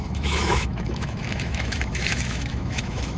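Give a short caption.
Close-up chewing of a mouthful of crispy fried chicken sandwich: crunching and wet mouth sounds.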